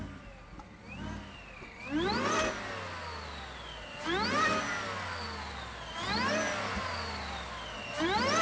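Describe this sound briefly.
2020 Shelby Super Snake F-150's Whipple-supercharged 5.0 L Coyote V8 with Borla exhaust starts up and idles steadily.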